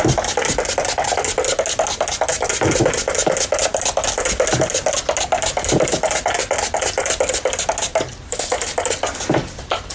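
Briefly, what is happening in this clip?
A small handheld plastic container being shaken hard, rattling in a fast, dense run of clicks.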